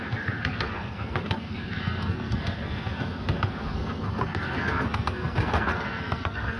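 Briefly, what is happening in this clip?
7¼-inch gauge miniature train running along its track: a steady rumble with frequent irregular clicks and clatter from the wheels and rails.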